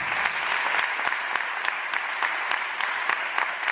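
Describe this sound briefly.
Audience applauding: after a brief hush.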